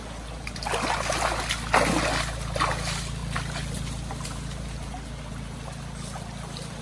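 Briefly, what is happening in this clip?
Shallow forest stream trickling.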